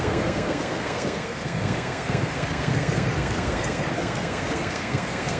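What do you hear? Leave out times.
Heavy rain pouring down in a dense steady hiss.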